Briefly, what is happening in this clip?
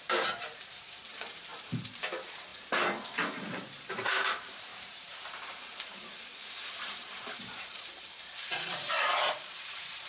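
Stir-fried vegetables, noodles and prawns sizzling on a seasoned grill pan over a charcoal fire, with tongs scraping the pan and tossing the food at irregular intervals.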